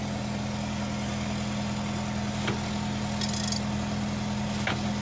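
Semi truck's diesel engine idling steadily, with two light knocks, one about halfway and a sharper one near the end.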